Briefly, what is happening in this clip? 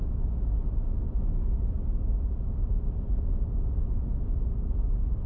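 Steady road noise of a car cruising at highway speed, heard from inside the cabin: a low rumble of tyres and engine.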